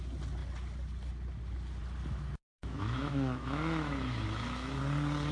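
Off-road SUV's engine running through a river ford, then revving up and down as the vehicle climbs out up a steep bank. The sound drops out for a moment about halfway through.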